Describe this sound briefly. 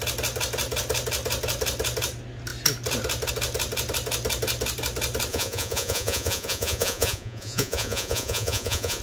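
Remington portable typewriter carriage stepping along under test of its spacing and tab mechanism: rapid, even ticking of the escapement. The ticking comes in three runs, each broken by a short pause and a louder knock.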